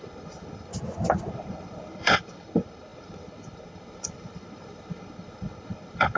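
A few sharp wooden knocks and softer taps from a clay-wrapped broomstick handle being rolled and handled on a wooden work board. The loudest knock comes about two seconds in, with two more close together near the end.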